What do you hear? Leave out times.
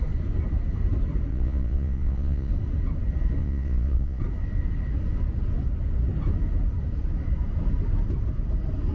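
Electric rapid train running steadily on the JR Kobe Line, heard from inside the front car: an even low rumble of wheels on track with a faint high tone on top.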